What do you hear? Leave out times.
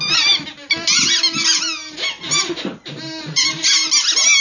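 Squeaky dog toys squeaking over and over in quick runs of high squeaks, with short pauses between runs, as a Sheltie puppy bites and tugs at them.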